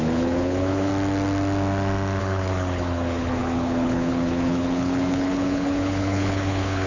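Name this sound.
paramotor engine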